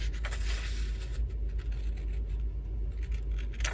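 Scissors snipping through a book page, a run of short cuts with paper rustle, busiest in the first second and a half.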